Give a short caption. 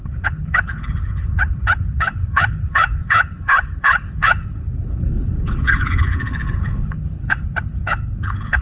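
Osceola wild turkey calling.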